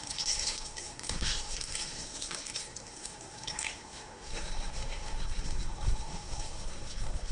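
Water poured from an electric kettle, trickling and splashing into a metal baking pan of beans in sauce for about four seconds. After a short pause comes a louder low rumble of the pan being handled, ending sharply near the end.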